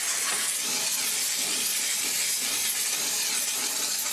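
Desiderio steam cleaner's steam jet hissing steadily from a brush nozzle on grill grates, breaking down baked-on grease and food.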